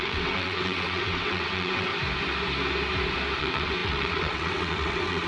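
Kettle heating water toward the boil, giving a steady rushing noise with a low rumble underneath.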